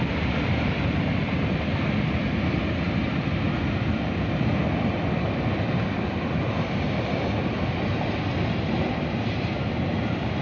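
Muddy flash-flood water rushing across a road in a steady, even roar with a deep rumble.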